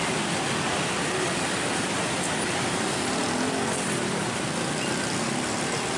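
Steady traffic noise: the diesel engine of a tanker truck running as it rolls slowly past, mixed with idling motorcycles.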